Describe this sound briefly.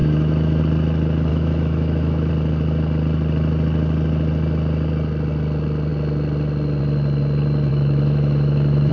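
A heavy vehicle's engine sound running steadily, dubbed over the silent toy trucks.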